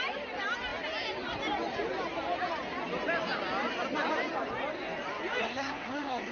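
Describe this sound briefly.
Crowd of many people talking and calling out over one another, a dense, unbroken babble of overlapping voices, with some voices raised high above the rest.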